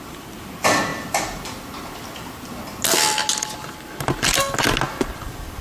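A Benjamin Marauder .22 PCP air rifle fires once, a sharp crack with a brief ring, the loudest sound here. About a second later comes a quick run of several sharp metallic clicks. Earlier, about half a second in, there is a softer scrape and click.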